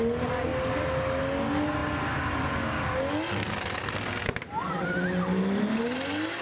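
Mercedes-Benz saloon's engine revving hard up and down during a burnout, its rear tyres spinning and squealing on the asphalt. The revs climb and fall several times, with a brief break about four and a half seconds in.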